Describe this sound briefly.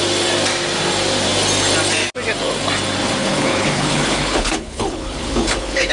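Nunobiki ropeway gondola and its station machinery running with a steady low hum, broken by abrupt cuts between short clips.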